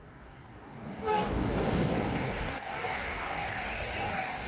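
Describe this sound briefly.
Passenger train passing close by.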